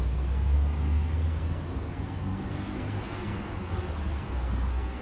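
City street background noise: a steady low rumble that swells about half a second in and again near the end.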